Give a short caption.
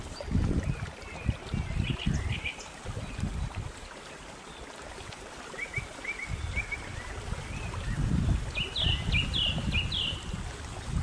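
Small rocky mountain stream running.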